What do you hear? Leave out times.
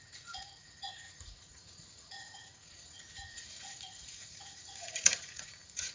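A herder whistling to call his goats and sheep.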